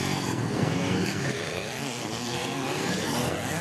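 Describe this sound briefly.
Several motocross dirt bikes racing, their engines revving up and down over and over as they accelerate and shift.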